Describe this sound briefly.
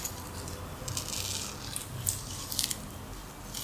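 Kitchen knife cutting and scraping along a piece of ripe mango, making irregular soft wet scratchy strokes with small clicks.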